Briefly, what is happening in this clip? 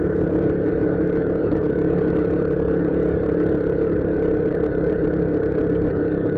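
Motorcycle engine running at a steady cruising speed, its note easing slightly lower, under a constant rush of road and wind noise.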